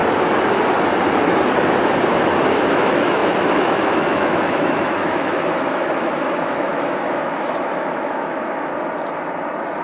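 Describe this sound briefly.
A Tohoku Shinkansen bullet train running past at speed on a distant viaduct.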